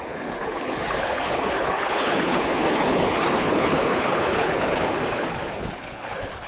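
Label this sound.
surf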